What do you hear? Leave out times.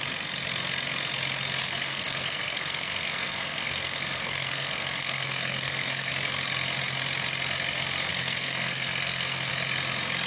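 Minneapolis-Moline classic pulling tractor's engine running steadily at low speed, with no revving.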